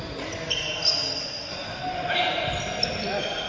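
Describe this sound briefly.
A doubles badminton rally: rackets hitting the shuttlecock with repeated sharp cracks and shoes squeaking on the court floor, with players' voices, all echoing in a large hall.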